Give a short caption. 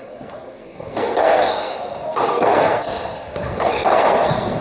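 Squash rally.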